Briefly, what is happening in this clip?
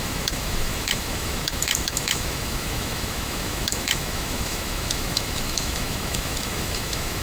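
Computer mouse clicking several times.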